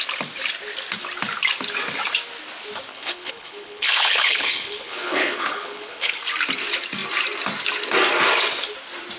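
Water being poured into a metal pot of cooking liver stew, splashing in a loud gush about three and a half seconds in, with smaller splashes before and after and another pour starting at the very end.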